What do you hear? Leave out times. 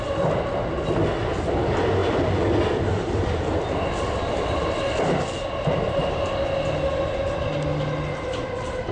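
JR Chuo Line electric commuter train running on its rails, heard from on board: steady wheel and rail noise under a whine of several steady pitches.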